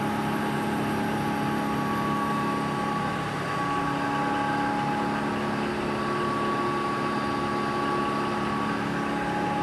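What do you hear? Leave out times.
Turmeric grinding plant with an impact pulverizer and its electric motor running.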